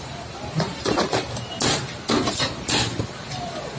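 A run of about eight sharp knocks and clinks of hard objects over two seconds, the loudest about two seconds in.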